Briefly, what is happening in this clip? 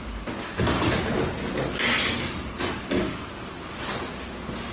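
Thule Motion XT Alpine plastic roof box being pushed and slid by hand along the roof bars.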